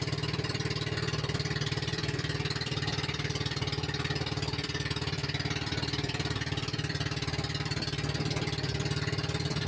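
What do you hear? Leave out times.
Bangka outrigger boat's engine running steadily under way at an unchanging pitch.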